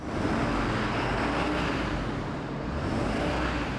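Ford F650 Supertruck's 6.7-litre Power Stroke V8 turbo diesel running: a loud, steady rushing noise over a low rumble, cutting in suddenly at the start.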